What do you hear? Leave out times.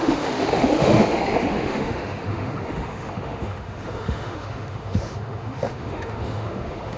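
Shallow seawater lapping and splashing around a swimming dog.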